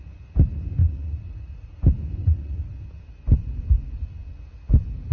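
Slow heartbeat: a double lub-dub thump four times, about every one and a half seconds, over a low hum and a faint steady high whine.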